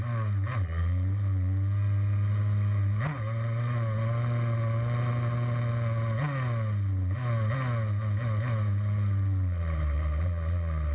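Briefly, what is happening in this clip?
Yamaha YZ85's two-stroke single-cylinder engine, heard close up from on the bike, revving hard with its pitch climbing and dropping back again and again as the throttle is worked.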